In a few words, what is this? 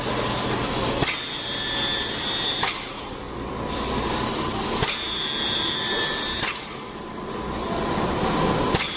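power tool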